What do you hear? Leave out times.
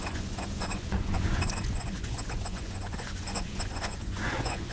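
Glass dip pen nib scratching faintly across notebook paper in short strokes as a word is handwritten, over a steady low hum.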